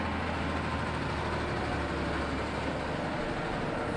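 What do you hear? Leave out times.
John Deere 9RX 640 track tractor working in the field.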